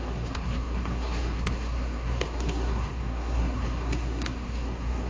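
Scattered light clicks and taps of hard plastic parts being handled as a red plastic horn tube is fitted into the socket of a soccer-ball air horn noise maker, over a low steady hum.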